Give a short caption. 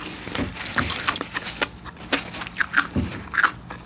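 Close-up chewing and mouth sounds of a person eating seafood and rice with fish-egg sauce: many short wet clicks.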